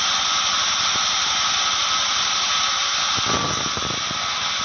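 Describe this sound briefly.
Vertical band saw running steadily.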